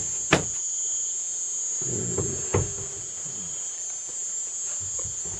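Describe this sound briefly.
Steady, high-pitched chorus of night insects.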